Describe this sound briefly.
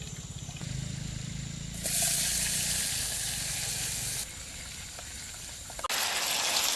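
Rain falling, an even hiss that starts and stops abruptly in two stretches, with a low rumble under the first part.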